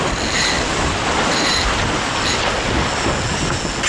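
Steady rush of wind buffeting the microphone and water rushing along the hull of a Farr 280 sportsboat under sail, with a sharp knock near the end.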